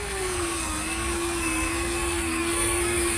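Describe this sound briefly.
Huina 1/14-scale RC excavator's electric motors whining in separate strokes, each rising in pitch, holding and dropping away, as the boom, arm and turntable move to dig sand and swing it over the truck.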